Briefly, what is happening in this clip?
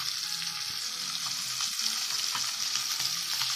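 A masala-coated whole paarai fish (trevally) sizzling in hot oil as it is laid into the pan.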